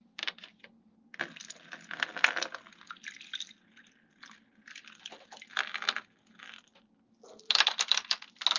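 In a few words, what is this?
pebbles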